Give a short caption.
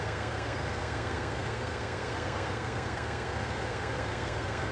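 Steady drone of machinery running in a ship's engine room: a low hum with a higher whine above it.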